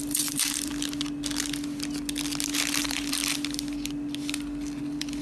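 Plastic Pocky snack packet being torn open and handled, crinkling and crackling, with the sharpest crackles about half a second in and softer rustling as the sticks are pulled out.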